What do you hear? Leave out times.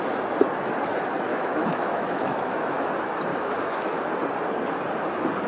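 Steady rush of small waves lapping on open water.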